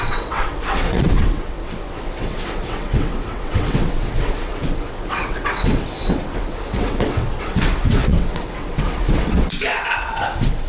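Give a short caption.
German Shepherd whimpering in short, high-pitched whines, in little clusters of two or three, with a few dull thumps as she shifts her paws on and off an inflatable balance disk.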